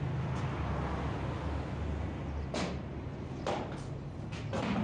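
A car tyre being handled and set down on a concrete floor: several short knocks and thuds, the heaviest near the end, over a steady low hum.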